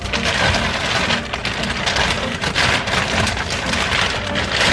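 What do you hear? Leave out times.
Clear plastic zip-top bag crinkling and rustling in irregular bursts as a gloved hand rummages inside it for sliced bell pepper strips.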